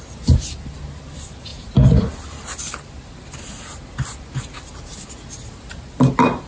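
Paper and brush handling on a work table while a cut paper strip is glued down with matte medium: faint rubbing and rustling of paper. A dull knock comes about one and a half seconds in, and two quick knocks near the end.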